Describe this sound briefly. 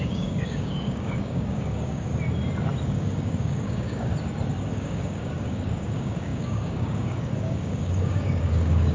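Rural outdoor ambience: a steady high insect drone with scattered short bird chirps.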